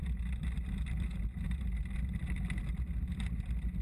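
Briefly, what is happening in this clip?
Steady low rumble of a land yacht rolling over cracked, dry lakebed, picked up through a camera fixed to its wooden hull and mixed with wind on the microphone.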